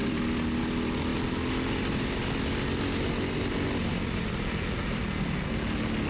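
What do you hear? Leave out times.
Briggs & Stratton LO206 single-cylinder four-stroke kart engine at racing speed, heard onboard.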